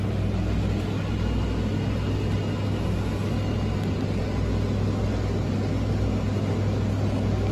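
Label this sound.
hum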